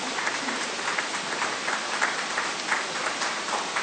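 A small audience applauding: faint, uneven clapping, many hands at once.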